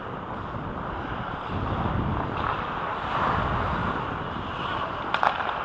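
Rushing air on a helmet-mounted camera microphone and skate blades scraping the ice while the wearer skates during an ice hockey game. Two sharp clacks come close together near the end.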